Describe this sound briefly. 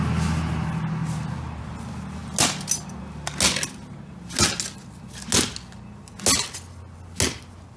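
A golf club striking the smashed parts of an Acer CD drive.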